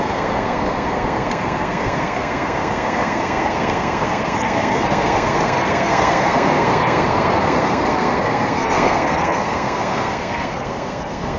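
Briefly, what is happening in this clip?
Ocean surf breaking and washing up a sandy beach.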